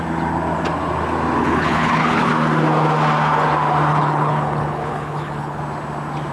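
A car passing by on the road, growing louder to a peak about three seconds in and then fading away, its engine hum dropping slightly in pitch as it goes past.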